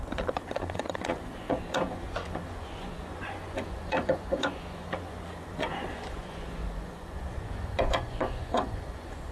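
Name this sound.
meter base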